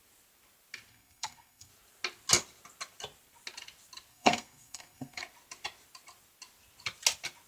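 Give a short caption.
Irregular small clicks and taps of hands working plastic and screws on a ceiling smoke alarm mounting plate.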